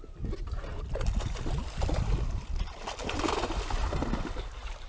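Sea water splashing irregularly at the side of a small fishing boat as a hooked fish is brought up alongside, a little stronger about three seconds in.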